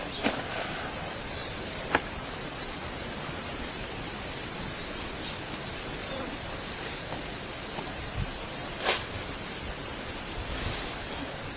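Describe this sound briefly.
Steady high-pitched insect chorus droning without pause, with a few faint knocks and rustles underneath.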